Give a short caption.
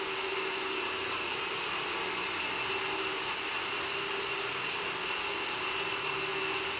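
Handheld electric diamond core drill running continuously, its core bit grinding a hole through the concrete wall of a water sump, with a steady high whine over the grinding.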